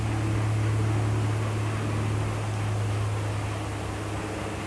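Steady low engine drone with a continuous hum, easing off slightly over the last couple of seconds.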